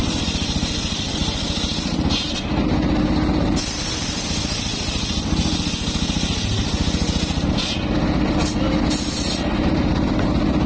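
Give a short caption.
Homemade circular saw bench ripping a mahogany slab, its drive running steadily under the cut. The high hiss of the blade in the wood drops away several times, leaving the free-spinning blade and drive humming.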